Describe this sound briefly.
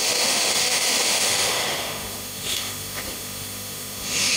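A woman taking slow, deep breaths: a long inhale, a long exhale.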